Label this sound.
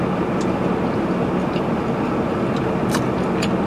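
chewing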